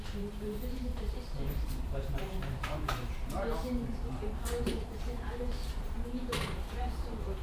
dresden, königsbrücker straße, in the post office
morning time in a local post office
soundmap d: social ambiences/ listen to the people - in & outdoor topographic field recordings